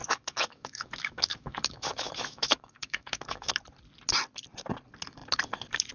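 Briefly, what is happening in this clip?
Close-up eating sounds from a person eating mutton nalli (lamb shanks) with rice by hand: wet squishing as fingers mix rice into the gravy, chewing, and biting meat off the bone, made of many short sharp clicks and smacks.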